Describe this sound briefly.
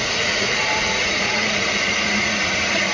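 Narrow-gauge Manning Wardle 2-6-2T steam locomotive No.190 'Lyd' moving slowly along the platform, giving off a loud, steady hiss of steam.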